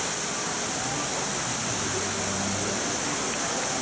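Steady, even rushing noise with faint voices of people underneath.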